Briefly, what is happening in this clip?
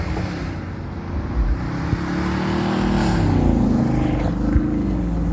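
VIA Rail passenger train approaching along the line.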